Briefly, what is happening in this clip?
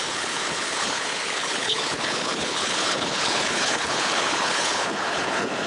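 Steady rush of wind and road noise while riding a motor scooter in traffic, with the scooter's small engine running underneath.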